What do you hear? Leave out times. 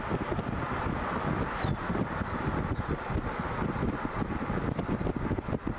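Steady rumble of road and engine noise from a moving car.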